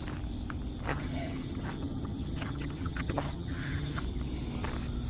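Steady high-pitched chorus of singing insects, with soft scattered footsteps.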